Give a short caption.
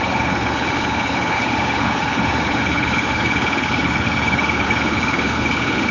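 Blue Bird Wanderlodge bus engine idling, running on its freshly repaired water pump. It is heard close up in the engine bay with a steady high whine over the running.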